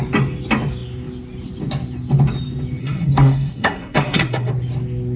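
Steel wrenches clinking and clanking against a bolt and the truck's underbody metal as a fastener is worked, a string of sharp irregular clicks with some ringing, loudest about three seconds in. A steady low hum runs underneath.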